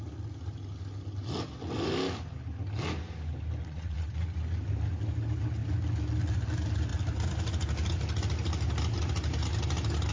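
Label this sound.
car engine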